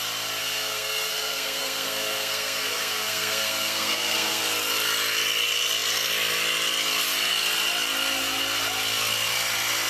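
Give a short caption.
Small engine-driven disinfectant sprayer running steadily at a constant pitch.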